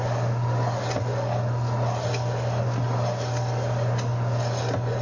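KWS 320-watt electric meat slicer with a 10-inch blade running with a steady hum as meat is pushed through the spinning blade on the sliding carriage. Scraping and a few sharp clicks from the carriage and the cut meat come over the motor.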